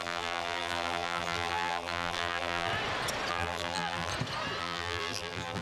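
Basketball being dribbled on a hardwood court over the steady din of an arena crowd, with short sneaker squeaks from about halfway through.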